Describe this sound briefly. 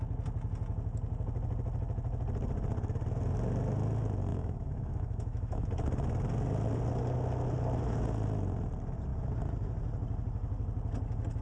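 Honda Foreman 450 ATV's single-cylinder engine pushing a snow plow down a driveway, growing steadily louder as it approaches.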